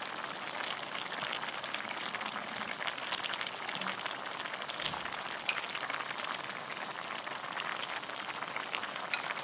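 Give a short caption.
Braised chicken with aged kimchi simmering in a pot: a dense, steady crackle of small bubbles in the sauce, with a few louder pops now and then.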